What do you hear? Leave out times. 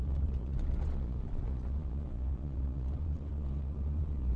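A truck's engine and road noise heard from inside the cab while driving.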